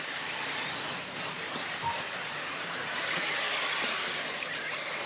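A field of electric brushless RC off-road cars racing, heard as a steady high whirring haze of motors and tyres with no single car standing out.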